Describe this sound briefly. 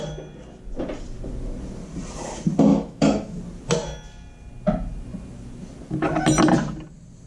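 Irregular knocks and clinks of dishes and utensils being handled on a kitchen table, a dozen or so sharp strikes spread unevenly.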